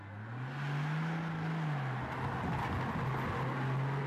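A 4x4 SUV's engine revving up under load, holding, easing off about two seconds in, then pulling steadily. A loud rush of noise runs over it, strongest in the middle.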